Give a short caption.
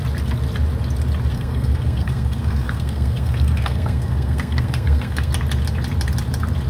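Tempura deep-frying in hot oil: a steady sizzle with many scattered crackles, over a steady low hum.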